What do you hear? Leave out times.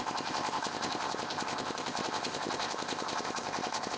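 5 hp diesel engine running steadily under load, driving a 16-paddle aerator through a long shaft, with a fast, even knocking beat.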